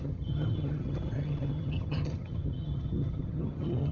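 Steady low rumble of a car's engine and tyres heard inside the cabin while driving. Near the end a person's voice draws out a vowel.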